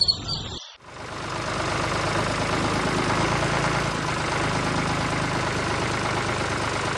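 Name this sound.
rooster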